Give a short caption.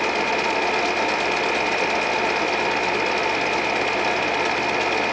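8 mm film projector running: a steady mechanical whir with fast, even clatter and a constant high whine.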